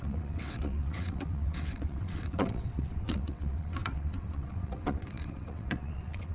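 A hand tool working on the underside of an upturned walk-behind lawn mower deck: a quick run of short scraping strokes, then scattered sharp metal clicks and knocks, over a steady low rumble.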